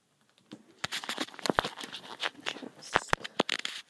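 About a second of near silence, then rustling, scraping and small irregular knocks as the recording device is handled and carried. A couple of dull bumps come about three seconds in.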